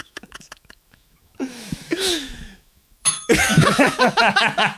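Two men laughing hard: quiet gasping breaths at first, a long wheezing cry falling in pitch about two seconds in, then loud ha-ha-ha laughter pulsing several times a second from about three and a half seconds on.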